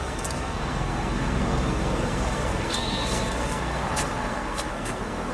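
Steady low rumble of motor-vehicle noise with a few faint clicks.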